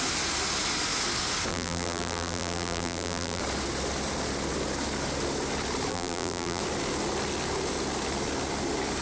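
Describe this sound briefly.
Helicopter lifting off and climbing away, its turbine whine and rotor beat running loud and steady.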